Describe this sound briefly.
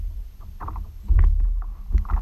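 Water lapping against a sit-on-top kayak's hull, with a low rumble and many scattered small knocks and taps.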